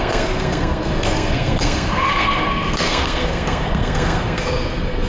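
Badminton singles rally: rackets striking the shuttlecock in sharp clicks roughly every second, the loudest hit about three seconds in. A short squeak comes just before it.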